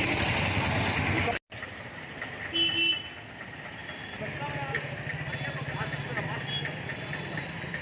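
Street traffic noise with motorcycle engines idling, and a short horn beep about three seconds in. The sound drops sharply near two seconds, where one clip cuts to the next, and is quieter after that, with a steady low engine hum in the later part.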